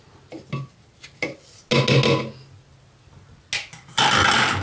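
Kitchen handling noises as a plastic blender lid comes off a glass jug and is put down: a few light clicks, a short clatter about two seconds in and a longer clatter near the end.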